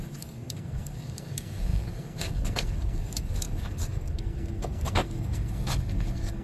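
A coil of quarter-inch soft copper AC tubing being unrolled across a concrete floor, with scattered light ticks and scrapes of the tube on the concrete over a steady low rumble.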